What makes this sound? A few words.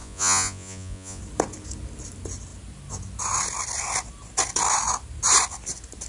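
pencil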